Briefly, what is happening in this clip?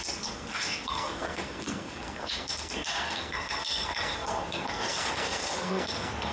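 Chopsticks clicking and tapping against porcelain bowls as several people eat: many light, irregular clicks.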